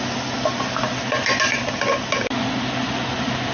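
Cooking utensils clinking and knocking against a wok, a quick cluster of sharp clinks about one and a half to nearly two and a half seconds in, over a steady low hum.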